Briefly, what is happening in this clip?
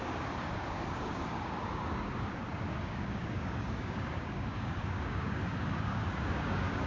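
Steady road traffic.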